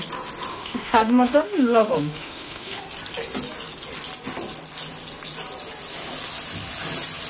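Garlic paste and sliced tomatoes sizzling in hot oil in an aluminium kadai. The sizzle grows louder about six seconds in.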